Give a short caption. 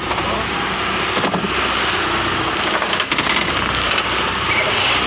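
Steady rush of wind and sea around an open fishing boat, broken by a few sharp knocks and splashes as a marlin is hauled out of the water over the gunwale.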